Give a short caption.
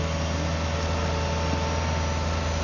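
Hitachi Zaxis 48U mini excavator's diesel engine running steadily under working load.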